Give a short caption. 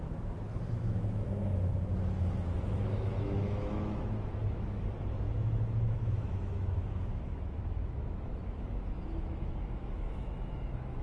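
City street traffic: a steady low hum of running engines.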